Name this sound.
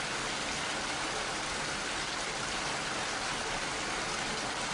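rain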